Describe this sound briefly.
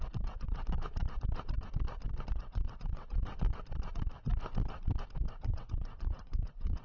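A horse's hooves striking a hard path at a brisk pace, heard from the saddle, with rapid rhythmic knocks and rattling as the rider and gear are jolted at every stride.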